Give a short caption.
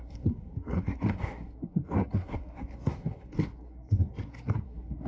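Kitchen knife cutting potatoes on a cutting board.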